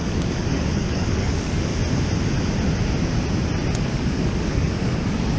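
Steady rush of water spilling over a low concrete dam and churning the river below, with a low wind rumble on the microphone.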